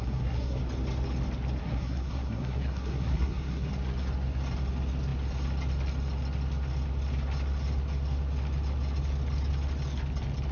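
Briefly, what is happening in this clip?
Vehicle engine and road noise heard from inside the cabin of a moving vehicle on a wet road: a steady low drone.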